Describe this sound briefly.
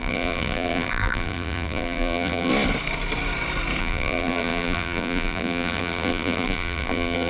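Dirt bike engine revving up and down as it is ridden off-road, the pitch rising and falling constantly.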